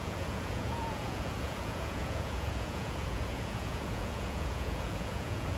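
Waterfall rushing: a steady, unbroken noise of falling water with a strong low rumble.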